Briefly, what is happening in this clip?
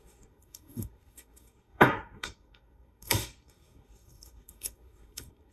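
Bonsai pliers snapping and crushing the dry deadwood of a Japanese white pine to shorten the jin: a string of sharp cracks.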